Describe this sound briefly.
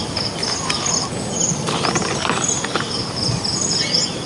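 Insects chirping outdoors in a regular run of short, high pulses over a constant high-pitched hum, pausing briefly now and then, with scattered short chirping calls.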